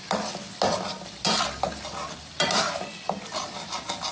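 Slotted spatula stirring and scraping a thick chilli-tomato paste in a pan of hot oil, with a sizzle under it. The spatula makes several short scrapes, about one every half second to a second.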